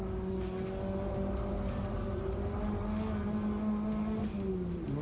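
Chevrolet touring race car's engine at full throttle, heard from inside the caged cabin, its pitch climbing slowly through the gear. About five seconds in there is an upshift: the pitch drops and then starts climbing again, over steady road and wind noise.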